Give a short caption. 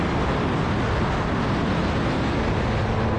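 Formula Vee's air-cooled 1200cc Volkswagen flat-four running hard at racing speed, heard onboard under a heavy, steady rush of wind and road noise.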